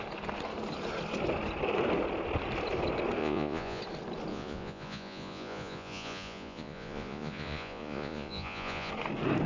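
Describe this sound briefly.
Mountain bike riding fast down a dirt forest singletrack: tyres rolling over packed dirt and dry leaves and the bike rattling, with wind buffeting the microphone.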